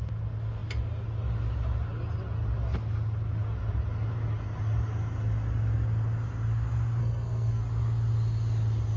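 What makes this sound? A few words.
truck engine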